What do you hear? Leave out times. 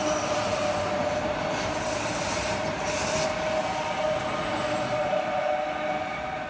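Stadler ABe 4/12 low-floor electric multiple unit on metre-gauge track running past below, its wheels rumbling under a steady high tone.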